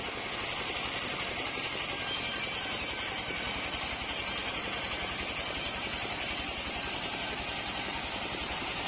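Single-cylinder diesel engine driving a portable bandsaw sawmill, running steadily with a fast, even throb, the running band blade's hiss over it.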